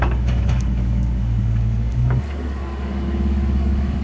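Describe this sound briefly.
Kubota KX121-3 mini excavator's diesel engine running steadily.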